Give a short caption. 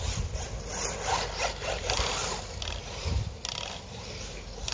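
Himoto Katana E10 brushless 1/10-scale RC truggy driving offroad: tyres and chassis scrabbling and scraping over loose dirt in uneven bursts, with low rumbling throughout.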